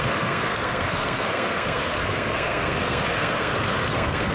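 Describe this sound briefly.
Forest ambience: a steady hiss under a constant thin, high tone, with scattered faint short chirps.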